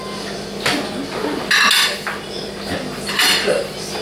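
Cutlery clinking against plates during a meal: a few short, sharp clinks, the loudest cluster about two seconds in and another a little after three seconds.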